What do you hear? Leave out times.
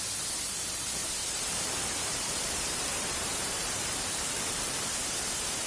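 Plasma cutting torch on a CNC plasma table cutting 5/8-inch steel plate.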